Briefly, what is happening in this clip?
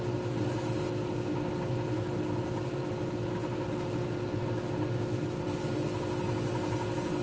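Pen-turning lathe running steadily with a constant hum and whine, spinning a resin pen blank while abrasive sanding pads are held against it.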